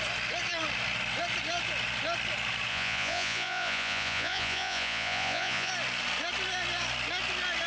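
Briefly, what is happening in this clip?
Two Massey Ferguson tractors, a 135 and a 240, straining against each other on a tow chain in a tug-of-war, their diesel engines working hard under heavy load in a steady drone.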